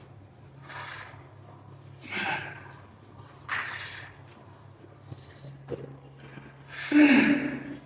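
A man breathing out hard through a set of heavy incline dumbbell presses, one short forceful exhale with each rep. The last exhale, near the end, is the loudest and is strained into a grunt.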